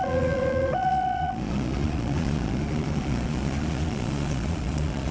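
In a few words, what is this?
crossing alarm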